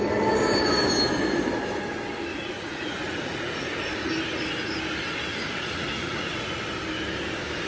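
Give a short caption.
DB Class 232 'Ludmilla' diesel-electric locomotive passing at speed.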